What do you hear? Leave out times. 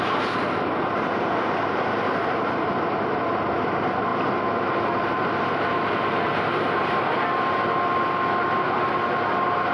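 Ride noise inside a moving Mascarello Gran Via city bus on a Volksbus 17-230 OD chassis. The engine drones and whines steadily over a hiss from the tyres on the wet road.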